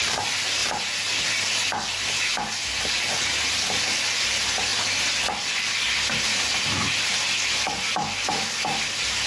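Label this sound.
knife chopping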